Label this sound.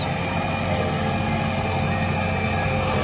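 backhoe loader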